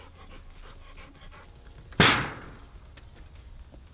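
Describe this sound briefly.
Pit bull-type dog panting in short, quick breaths.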